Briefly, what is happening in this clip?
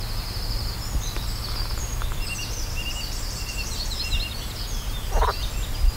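Outdoor background ambience: faint birds chirping over a low steady hum.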